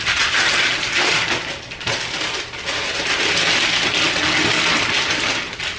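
Brown kraft wrapping paper rustling and crinkling as a present is unwrapped by hand. The crinkling comes and goes in a few louder spells.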